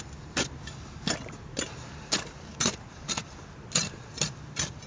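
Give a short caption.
Steel ice chisel (spud bar) chopping into the ice at a fishing hole.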